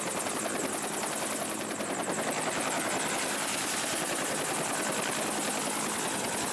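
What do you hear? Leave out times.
Two-bladed Huey-type helicopter approaching and setting down close by, its turbine and rotor running loud and steady.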